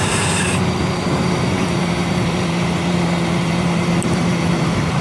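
2015 BMW S1000XR's inline-four engine running at a steady low speed, a constant even hum.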